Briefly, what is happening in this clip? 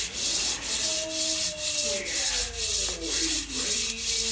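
Abrasive wet and dry paper wrapped around a crankshaft journal, worked back and forth with a pull cord.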